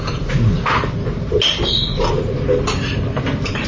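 Metal spoons and forks clinking and scraping against ceramic dinner plates during a meal: a few sharp clinks, one of which rings on briefly about one and a half seconds in.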